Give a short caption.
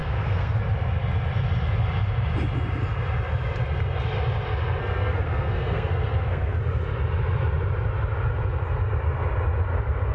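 Airbus A320 taking off, its jet engines at takeoff power.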